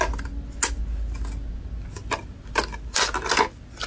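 Scattered clicks and taps of a packaged set of removable wall stickers being handled, with a cluster of sharper clicks near the end and the loudest just past three seconds in.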